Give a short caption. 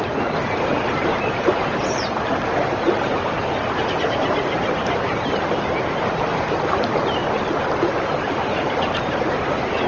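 A stream flowing steadily.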